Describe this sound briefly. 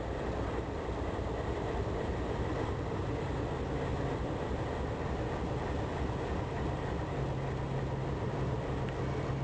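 Diesel locomotive running steadily as the locomotives roll slowly along the track.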